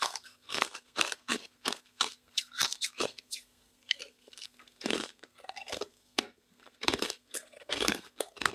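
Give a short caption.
Hard ice being crunched and chewed close to a clip-on microphone: a dense run of rapid, sharp crunches with a couple of brief lulls.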